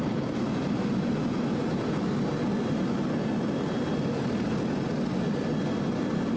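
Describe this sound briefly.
Helicopter in flight: the steady, loud drone of its turbine engine and rotor, with a faint high whine running over it.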